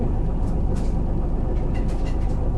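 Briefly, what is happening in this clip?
Hankyu city bus, car 714, heard from inside the cabin while running: a steady engine and road noise, with a few faint clicks.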